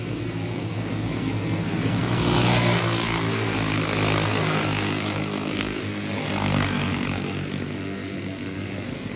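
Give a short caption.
A pack of racing go-karts' small engines buzzing as they lap a dirt oval.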